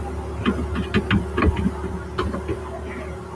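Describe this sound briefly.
Irregular light clicks and knocks, a dozen or more spread unevenly, over a steady low hum.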